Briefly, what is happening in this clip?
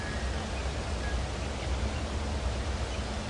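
Outdoor ambience.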